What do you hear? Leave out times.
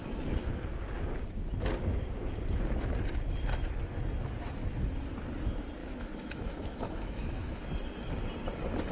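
Mountain bike descending a rocky dirt singletrack: a steady rumble of tyres over dirt and stones, with the bike rattling and knocking over bumps and wind on the microphone.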